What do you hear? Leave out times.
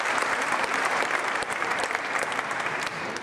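Audience applauding.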